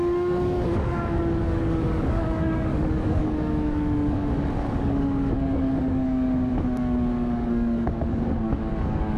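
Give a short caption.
On-board motorcycle engine running at high revs under steady throttle.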